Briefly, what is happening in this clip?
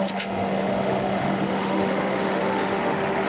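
Utility bucket truck's engine running steadily to power the aerial boom, with a constant low hum.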